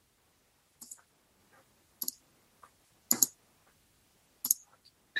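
Computer mouse clicks, about one a second, some of them double-clicks, as a screen share and slide show are set up.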